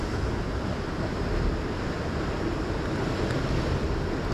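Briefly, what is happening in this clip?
Ocean surf surging and breaking against rocks, a steady loud wash of water with wind on the microphone.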